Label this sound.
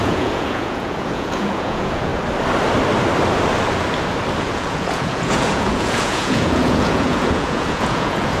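sea waves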